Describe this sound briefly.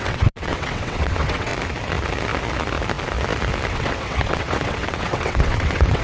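Steady rain falling on surfaces, a dense, even hiss of many drops.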